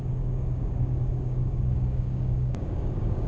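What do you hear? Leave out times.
Cabin noise of a 2019 Toyota RAV4 220H hybrid driving at motorway speed: a steady low rumble of road and drivetrain noise.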